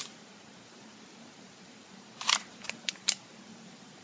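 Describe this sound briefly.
Small handling clicks and taps from a compact sticky-note pad and its packaging being turned over in the hands.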